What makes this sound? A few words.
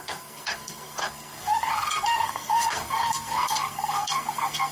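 crane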